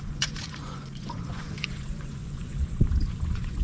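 Steady low hum from the bass boat's motor over a low rumble of wind and water, with a single light click about three seconds in.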